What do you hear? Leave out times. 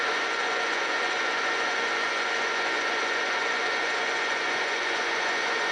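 Metal lathe running under power while a carbide insert takes a light 10 thou finishing cut on a steel shaft. It is a steady mechanical running sound with a high whine of a few steady tones.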